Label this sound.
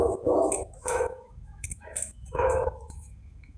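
dog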